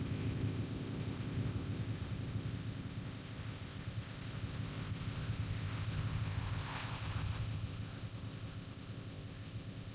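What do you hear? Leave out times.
Steady, unbroken high-pitched insect chorus, over a low background rumble.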